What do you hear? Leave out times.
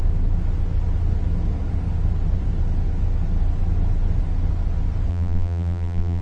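Steady low drone of the Sunflower ferry's engines, heard inside the ship while it cruises at about 20 knots.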